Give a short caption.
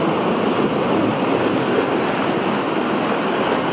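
Rushing, splashing water pouring down a wild-river water slide, heard from a camera riding along in the flow.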